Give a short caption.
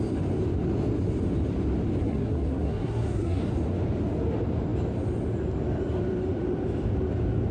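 New York City L train subway car running, heard from inside the car: a steady rumble of wheels on rail.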